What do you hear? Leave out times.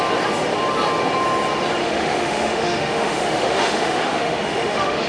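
Taipei MRT Bannan line train running between stations, heard from inside the car: a steady rumble of the moving train with a faint steady whine over it.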